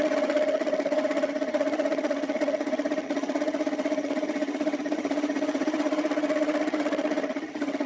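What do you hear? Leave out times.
Small lathe running an end mill through aluminium plate: a steady motor-and-spindle hum with the cutting noise on top, a heavy load for such a small lathe.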